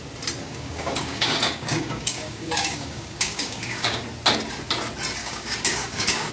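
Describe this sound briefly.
Long metal ladles scraping and clanking against steel karahi woks as chicken karahi is stirred, over gas burners running and gravy sizzling.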